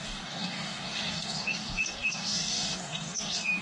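Birds chirping and calling against faint outdoor background noise: many short high chirps and a few brief whistled notes, with a short buzzy trill a little past the middle.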